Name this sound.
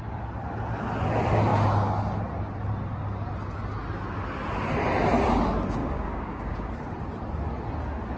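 passing car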